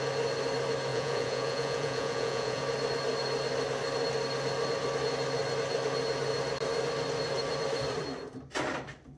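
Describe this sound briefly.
Metal lathe running and turning a small chamfer on a machined part.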